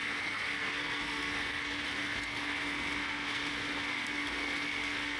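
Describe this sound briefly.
Circular-saw sawmill line running steadily: its electric motors, spinning saws and chain conveyors make a dense, even machine noise with a few held tones under it.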